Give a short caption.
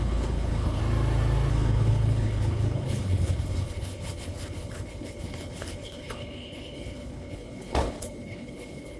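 Banana leaf rustling with a low handling rumble as it is rolled and folded around a rice parcel.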